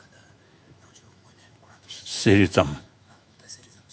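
Mostly a quiet room with faint rustling and whispering, broken about two seconds in by a man saying a single drawn-out "so".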